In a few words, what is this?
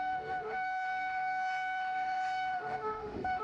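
train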